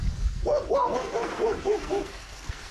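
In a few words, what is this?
dog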